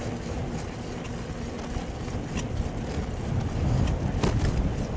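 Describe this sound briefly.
Wind buffeting the microphone of a camera riding on a bicycle, with the rumble of tyres on asphalt and the rattle of the bike and mount.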